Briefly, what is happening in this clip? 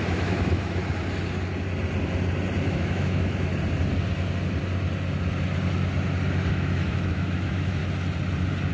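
Javatech rice combine harvester running steadily as it harvests, a continuous low engine hum.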